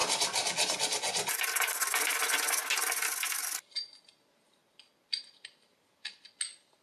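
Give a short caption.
Small brass parts of antique binoculars being worked by hand.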